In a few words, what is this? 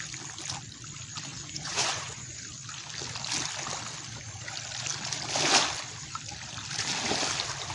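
fish splash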